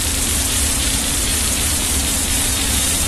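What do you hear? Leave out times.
Steady hiss and static from the noise floor of an old videotape recording, with a faint low hum underneath.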